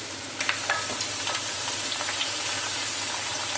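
Sliced shallots frying in hot coconut oil with mustard seeds, garlic and curry leaves in an uruli pan: a steady sizzle with scattered crackles, a few sharper pops about half a second in.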